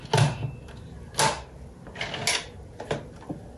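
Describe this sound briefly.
The stainless-steel lid of a Dessini electric pressure cooker being handled, set back on the pot and turned into place: a series of separate metal-and-plastic clunks and clicks.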